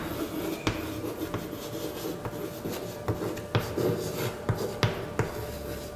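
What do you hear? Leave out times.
Chalk writing on a blackboard: irregular taps and short scratching strokes of the chalk against the board, over a steady low hum.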